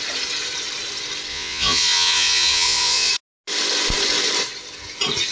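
Eggplant pieces sizzling in hot oil and tomato-spice masala in an open pressure cooker pot, the sizzle getting louder about one and a half seconds in. A few light knocks come through, and the sound cuts out briefly just after the middle.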